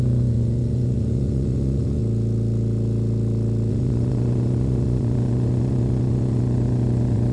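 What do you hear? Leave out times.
Mazda sedan's engine idling steadily, heard close behind the exhaust.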